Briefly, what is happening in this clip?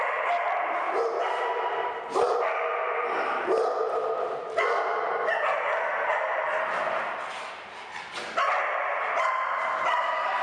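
Dogs barking and yipping almost without pause as they play.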